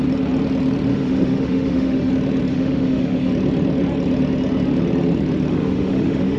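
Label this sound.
motorcycle engine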